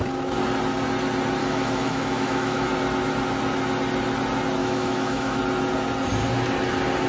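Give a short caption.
Steel milling-machine vise being unbolted and lifted off a machining center's table: several short metal clanks and rattles over a steady machine hum.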